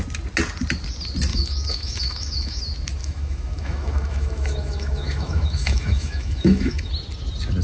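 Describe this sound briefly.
Small split wood sticks clicking and knocking together as they are picked up and sorted by hand, with a few louder knocks.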